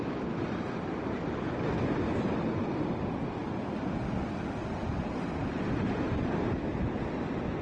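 Steady roar of wind on the microphone mixed with rough sea surf breaking on the shore.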